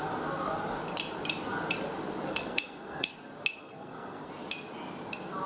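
Sharp clinks and taps of metal hand-mixer beaters knocking against the rim of a plastic mixing bowl, about nine scattered strikes, over a steady low noise that drops away about two and a half seconds in.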